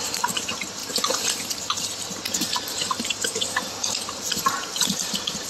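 Pigs chewing and biting at a whole brown trout, which may still be a little frozen: faint, irregular clicks and crunches.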